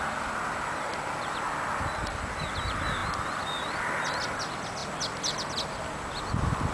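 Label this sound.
outdoor ambience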